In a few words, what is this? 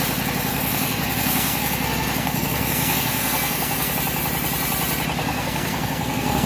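bandsaw sawmill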